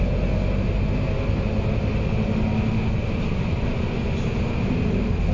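Scania K230UB bus under way, heard from inside the passenger cabin: its rear-mounted five-cylinder diesel engine and drivetrain running with road and tyre noise, a steady low rumble under a faint high whine.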